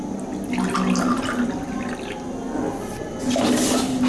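Water poured from a glass into an aluminium pot of sugar for making sugar syrup. The pour is a splashing gush of about a second near the end.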